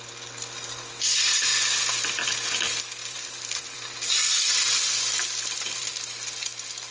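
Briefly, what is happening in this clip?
Egg-battered pollack fillets (dongtae-jeon) sizzling as they fry in oil in a nonstick frying pan.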